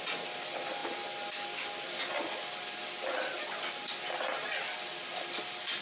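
Wooden blocks set down and pushed against each other on a wooden workbench: a few sharp wooden knocks, the loudest a little past one and four seconds in, over a steady background hum.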